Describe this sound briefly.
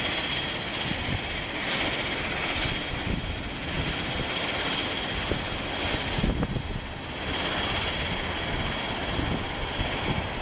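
Airbus A320-214's CFM56 jet engines during the landing rollout.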